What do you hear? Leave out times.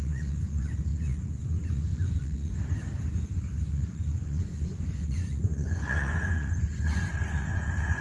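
Outdoor ambience.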